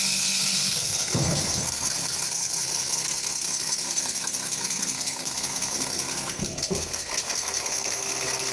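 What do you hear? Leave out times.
Automatic edge-turning and deburring machine working metal pressure-cooker bodies: a series of clanks and knocks.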